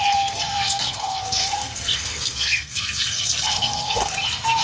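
Budgerigars chirping and warbling, with many short high chirps throughout. Underneath runs a steady, slightly wavering lower tone that drops out for about a second around the middle.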